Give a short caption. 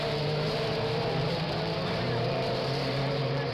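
A pack of autocross race cars running hard on a dirt track, several engines revving together, their pitches rising and falling as the cars accelerate and back off.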